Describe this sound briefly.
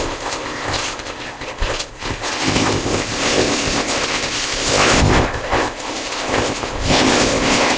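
Thin plastic wrapping film being pulled and gathered off a mattress, rustling and crinkling in irregular bursts, with a couple of soft knocks.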